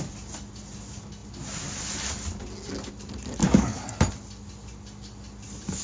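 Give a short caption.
Large cardboard model-kit boxes being handled: a few light knocks and taps.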